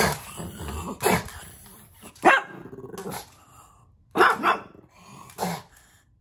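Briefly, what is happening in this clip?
Pug barking.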